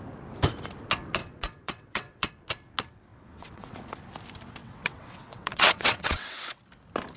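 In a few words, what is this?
hand tools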